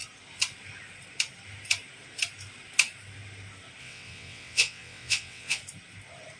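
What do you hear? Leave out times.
Kitchen scissors snipping raw prawns to cut out the vein: about a dozen short, sharp snips in quick runs.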